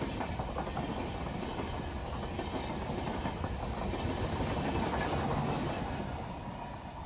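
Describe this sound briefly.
Passenger train coaches rolling past close by on a rail bridge, wheels clattering over the rail joints.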